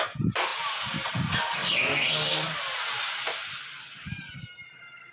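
A handheld power tool starts up with a loud, hissy whir, runs for about four seconds, then slowly fades away as it winds down. Faint high tones ring on briefly near the end.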